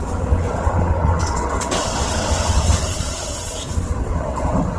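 Compressed air hissing out of a stationary Moha 50 tram's pneumatic system: a loud hiss that starts sharply about one and a half seconds in and stops about two seconds later, over the tram's steady low hum.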